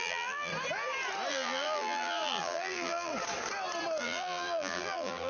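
Many voices shouting over one another at once, with pitches sweeping up and down: spectators and coaches yelling during a wrestling bout.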